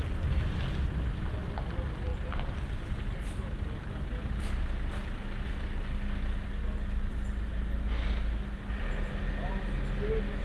Viaduktstrasse, Zürich, Schweiz - Letten-Viadukt
Walking and pause and listening on a cold and sunny day in December on this beautiful pathway next to the railway tracks, Letten-Viadukt in Zürich 2009.